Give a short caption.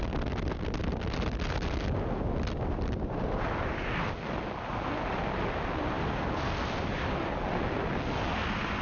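Skydiving freefall wind rushing loudly over a jumper-worn camera's microphone, a steady roar of wind noise.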